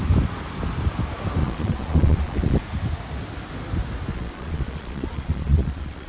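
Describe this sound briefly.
Wind buffeting the microphone with a low rumble throughout, and a car passing on the road.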